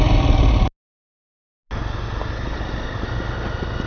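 Royal Enfield Himalayan's single-cylinder engine running for about a second, cut off abruptly into a second of total silence. Then a motorcycle riding along a dirt track, with engine and road noise at a lower, steady level.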